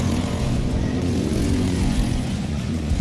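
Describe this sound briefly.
Racing kart engine running hard at speed, its pitch shifting slightly up and down.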